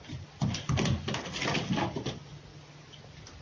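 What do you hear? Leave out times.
A red fox playing with a tennis ball on a straw-and-dirt floor: irregular bursts of scuffling and soft knocks as it paws and pounces at the ball.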